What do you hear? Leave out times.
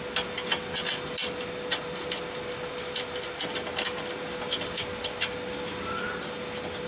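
Scattered clicks and knocks of small parts being handled and fitted onto a Ryobi 9-inch benchtop band saw.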